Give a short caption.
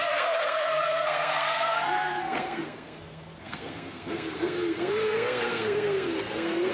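GT3 race car engines running hard on a circuit, their pitch rising and falling repeatedly as the cars pass and shift, with tyres skidding.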